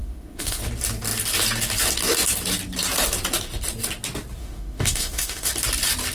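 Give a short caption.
Foil trading-card pack wrappers being torn open and crinkled by hand while the cards are pulled out and handled: three stretches of crackly rustling with short pauses between them.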